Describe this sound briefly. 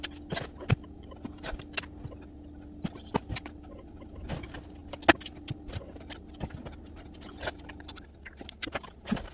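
Scattered light clicks and taps from handling painting tools at a table, such as a fine brush against the plastic rotary dial and paint bottles set down, over a faint steady hum.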